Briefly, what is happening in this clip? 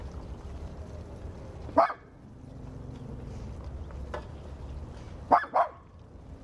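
Dog barking in short, sharp single barks.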